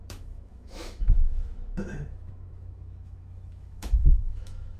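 Handling noise close to the microphone: several short rustling bursts and clicks, with two dull low thumps, about a second in and about four seconds in, as the loudest sounds.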